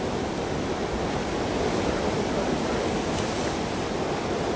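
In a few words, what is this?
ocean surf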